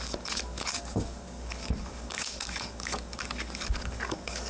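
Tarot cards being shuffled and handled: a run of quick papery clicks and rustles from the deck, with two dull thumps, about two seconds and about four seconds in.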